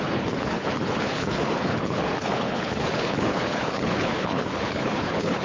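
Metal spoon stirring pasta salad in a plastic bowl: a steady, dense rustling and scraping with many small clicks.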